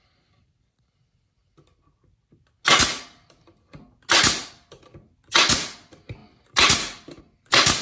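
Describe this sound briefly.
Corded electric staple gun firing staples through wire mesh into a pine board.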